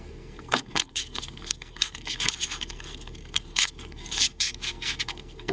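Irregular scraping and rustling with scattered sharp clicks, over a faint steady low hum.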